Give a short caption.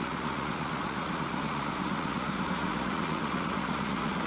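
Two-section 2M62 diesel locomotive's two-stroke 14D40 engines working under load as it pulls a passenger train away from a stop: a steady low engine drone that grows steadily louder as the locomotive draws near.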